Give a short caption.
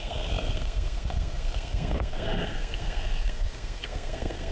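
Underwater sound of a flowing river heard through a camera housing: a steady low rumble of moving water with a few sharp clicks.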